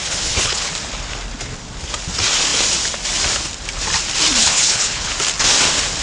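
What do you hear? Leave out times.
Plastic trash bags rustling and crinkling as they are pushed aside and handled, in several louder crackly stretches with a few small clicks, over a low rumble.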